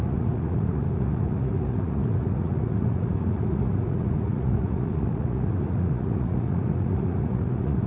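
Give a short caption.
Cabin noise of an Embraer E190 in flight: the steady drone of its turbofan engines and rushing air, deep and even, with a couple of constant hums underneath.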